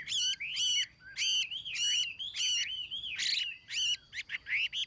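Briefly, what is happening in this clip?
Chinese hwamei calling and singing: a quick stream of sharp, clipped notes mixed with fast, varied warbling.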